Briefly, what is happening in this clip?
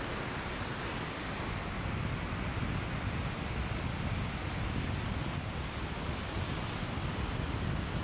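Ocean surf breaking on a sandy beach: a steady, even rush of noise with a low, fluctuating rumble underneath.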